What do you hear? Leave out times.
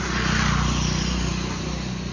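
Road traffic rumbling.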